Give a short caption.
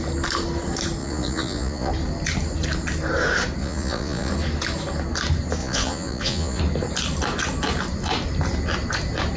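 A person chewing and eating chicken curry, with many irregular small mouth clicks and smacks.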